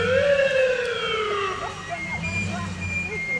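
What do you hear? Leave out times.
A siren winding down: one long tone falling steadily in pitch.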